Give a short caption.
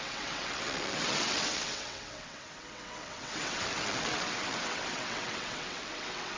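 Ocean surf breaking on a sand beach.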